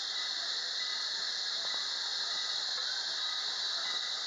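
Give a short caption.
Steady hiss from the Strasburg Rail Road No. 89 steam locomotive as it backs slowly toward its coaches.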